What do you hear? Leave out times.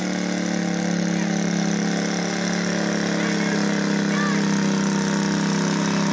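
Engine of a small pulling lawn tractor running steadily under load as it drags a weight-transfer sled.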